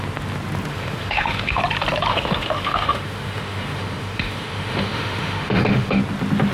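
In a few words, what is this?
pouring liquid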